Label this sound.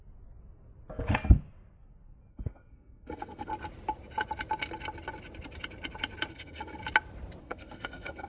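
knife on wood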